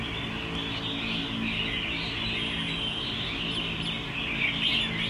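Caged red-whiskered bulbuls chirping and calling over one another in a continuous chatter, with a faint low steady hum beneath.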